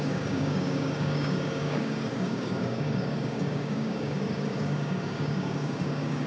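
A steady low machine drone runs without a break.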